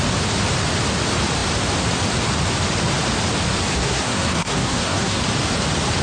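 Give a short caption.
Steady rushing noise of falling water from a waterfall.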